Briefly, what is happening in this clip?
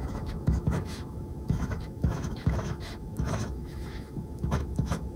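Lamy 2000 fountain pen with a medium nib writing on dotted paper: faint, irregular scratching and small ticks as the nib forms the letters.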